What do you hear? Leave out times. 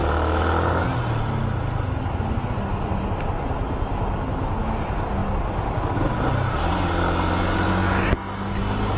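Motorcycle engine running while under way, with wind noise over it. The engine pitch shifts up and down a few times as the speed changes.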